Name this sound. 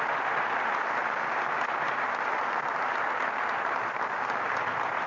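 applause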